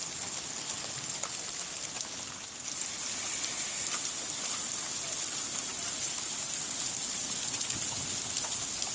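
Hail and rain falling steadily on grass, concrete and mulch: a dense, even patter with many small sharp ticks from individual stones striking.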